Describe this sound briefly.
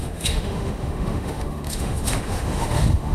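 Butcher's knife cutting and scraping along the meat and bone of a hanging veal hindquarter during deboning: irregular short scrapes over a steady low rumble.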